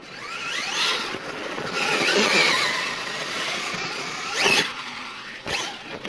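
Radio-controlled monster truck's motor whining as it accelerates, the pitch rising sharply in two surges, over the hiss of tyres throwing loose dirt. A short knock comes about five and a half seconds in.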